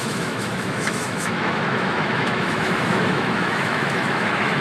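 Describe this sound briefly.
Cabin noise inside an E2 series Shinkansen running at high speed.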